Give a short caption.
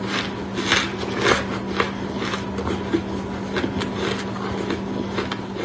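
Close-miked crunching of crushed ice, bitten off a packed lump and chewed in clusters of crisp crunches, over a faint steady hum.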